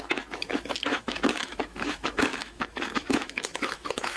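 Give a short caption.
Close-miked ASMR handling of a soft green crepe-wrapped cream dessert being squeezed, torn and pressed.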